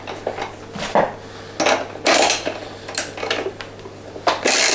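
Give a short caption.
Irregular metallic clicks and clinks of hand tools, a hex bit on an extension and a ratchet, being handled while a seat bolt is screwed back in by hand.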